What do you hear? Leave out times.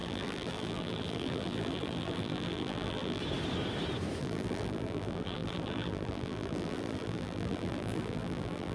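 Freight train of autorack cars rolling past: a steady rumble and rattle of steel wheels over rail joints.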